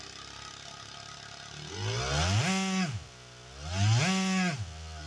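Small 3D-printed single-cylinder compressed-air engine running on ball bearings: first an even, noisy buzz, then it revs up to a high whine and drops back down, three times over, the third starting near the end. The engine reaches about 11,000 RPM.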